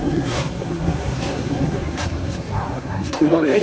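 Footsteps at an even walking pace, about one step every 0.8 s. A person's voice comes in during the last second.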